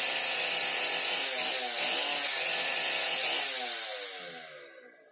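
Two-stroke chainsaw engine running at high revs, its pitch swinging up and down a couple of times. Near the end the pitch falls and the sound fades as the engine winds down.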